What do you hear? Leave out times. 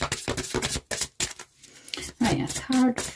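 A deck of oracle cards being shuffled by hand.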